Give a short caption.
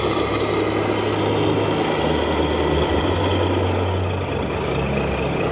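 Scale diesel truck engine sound from the RC military truck's sound unit, stepping up and down in pitch as the throttle changes.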